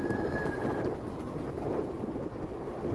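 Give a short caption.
A steady rumbling noise runs throughout.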